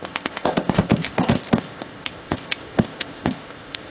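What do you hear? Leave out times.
Dense, irregular crackling.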